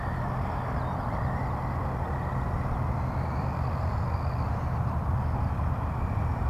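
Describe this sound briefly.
Electric motor of a radio-controlled car whining, its pitch rising and falling again and again as the throttle changes.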